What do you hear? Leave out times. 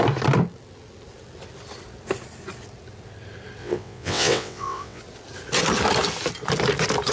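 Hands rummaging through objects on shelves.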